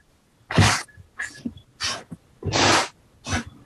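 Dry paper towel rubbing over rough watercolour paper, wiping off dried salt, in about five short, faint swishing strokes.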